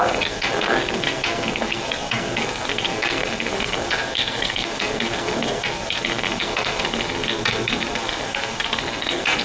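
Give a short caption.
Computer keyboard keys tapped in an irregular run of quick clicks.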